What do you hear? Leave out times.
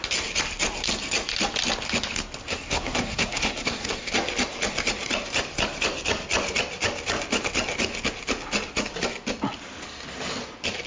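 Granular bonsai substrate being worked into a pot around a root ball.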